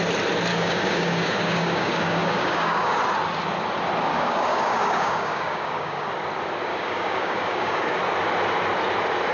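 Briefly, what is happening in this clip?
Diesel-hauled passenger train passing close by: a long string of carriages running over the track.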